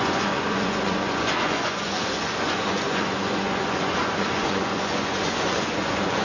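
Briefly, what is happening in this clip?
High-reach demolition excavator running steadily as it breaks up a concrete building, its engine hum under a continuous crackle and clatter of broken concrete and falling rubble.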